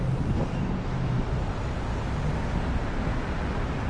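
Steady city traffic noise of passing motor vehicles, with a low engine hum that fades out about half a second in.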